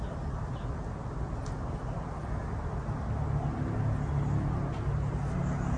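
Low engine rumble of a motor vehicle. Its hum swells during the second half, with a few faint clicks of wire being handled.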